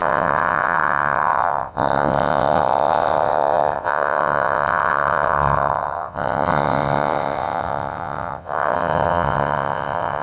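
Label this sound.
breathing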